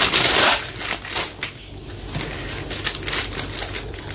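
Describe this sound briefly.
Plastic mailing bag and packing tape being torn and peeled off a cardboard parcel by hand, with crinkling plastic and a handful of short, loud rips.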